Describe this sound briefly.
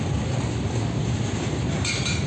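Open box wagons of a freight train rolling past close by: a steady low rumble of wheels on rail with repeated metallic clanks and clatter.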